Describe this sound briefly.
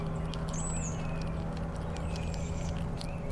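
Gray squirrel chewing a peanut close to the microphone: a run of small crunching clicks.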